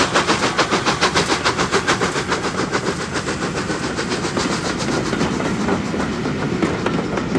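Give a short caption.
LNER A4 Pacific steam locomotive 60009 Union of South Africa passing with its three-cylinder exhaust beating in a fast, steady rhythm.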